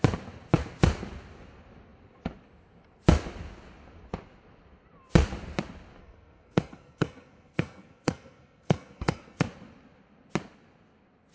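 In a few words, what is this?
fireworks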